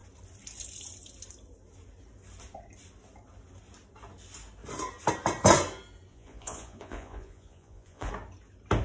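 A damp cloth wiping a kitchen counter in strokes, then a stainless steel pot and its lid clattering as they are moved about five seconds in, with another knock near the end.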